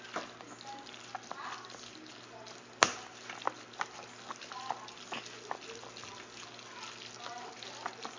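Fork stirring and lifting sauced noodles in a plastic container, with scattered light clicks of the fork against the container and one sharper click about two and a half seconds in.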